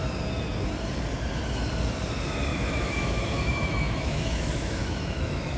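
Jet aircraft passing high overhead: a steady, distant rumble with a faint whine that slowly falls in pitch. The hissing top of the sound drops away near the end.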